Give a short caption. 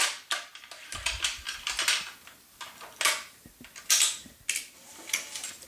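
Tennis string rasping as cross strings are pulled through the main strings of a racket clamped in a stringing machine. The pulls come as a series of brief scraping zips, with knocks and clicks from the machine and its clamps between them.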